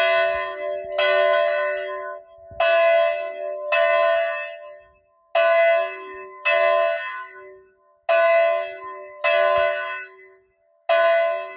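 Church bell tolling in pairs of strokes, the two strokes of each pair about a second apart and each pair followed by a short pause. Every stroke is on the same note and rings on, fading between strokes.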